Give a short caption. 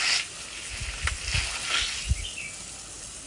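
Water running from a garden hose: a steady hiss with splashing as wild boar intestines are flushed clean, swelling now and then.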